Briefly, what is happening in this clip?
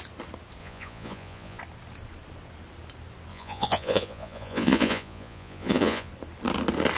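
A person chewing Calbee Kamaage kettle-cooked potato chips.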